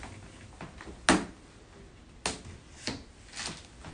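A few separate sharp clicks and knocks, the loudest just over a second in: an aluminium rod and the plastic cage knocking together as the rod is pushed through the cage's holes during assembly.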